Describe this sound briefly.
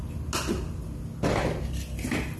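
A spoon clicking against a glass bowl now and then as raw prawns are tossed in olive oil and garlic seasoning; about half a dozen sharp, irregularly spaced clinks over soft mixing sounds.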